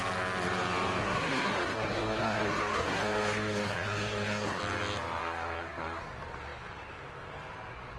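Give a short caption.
Several vintage racing snowmobiles running flat out.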